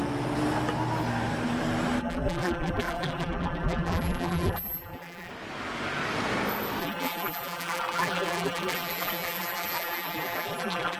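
Road traffic passing close by: a vehicle engine runs with a low, steady hum for about five seconds, then the sound dips suddenly and gives way to an even wash of passing traffic.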